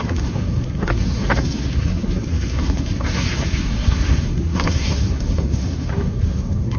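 A small fishing boat on the river with a steady low rumble, and scattered splashes and knocks as a gill net is hauled in hand over hand.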